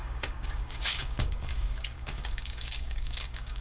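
Foil booster pack wrapper crinkling in the hands as it is picked up and torn open, a run of short sharp crackles.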